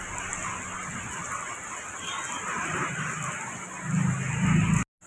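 Heavy rain falling on a wet cement courtyard, a faint steady hiss that cuts off suddenly near the end.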